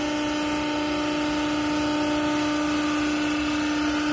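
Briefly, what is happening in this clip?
Hydraulic power unit of a vertical clothes baler running with a steady hum.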